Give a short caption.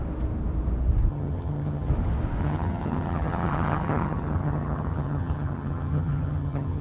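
Street traffic and a steady low rumble heard from a moving bicycle.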